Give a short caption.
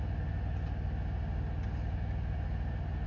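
Steady low rumble of an idling truck engine, heard inside the truck's cab.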